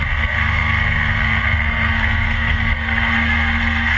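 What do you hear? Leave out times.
Triumph Trophy touring motorcycle riding at road speed: a steady engine drone with wind rushing over the camera microphone. The engine note climbs slowly and drops back a few times as the rider accelerates and eases off.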